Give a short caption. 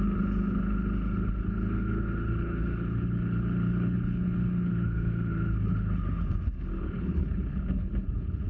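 Motorcycle engine running at a steady cruising speed.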